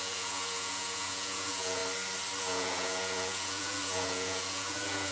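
Small power sander running steadily as it sands down body filler on a mower deck: a constant hiss with a whine that wavers in pitch.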